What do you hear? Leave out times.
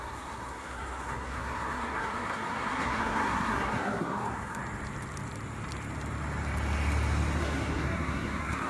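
Highway traffic passing close by, vehicles going past one after another in swells that rise and fade.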